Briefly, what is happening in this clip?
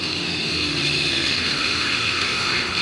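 Dirt bike engines revving hard as racing bikes run the course.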